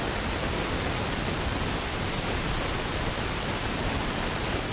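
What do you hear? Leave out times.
Steady, even hiss of a Hunter low-profile ceiling fan running, with no distinct motor hum or ticking.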